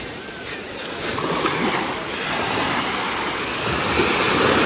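Small ocean waves breaking and washing up the sand at the water's edge, the surf swelling louder about one and a half seconds in and again near the end.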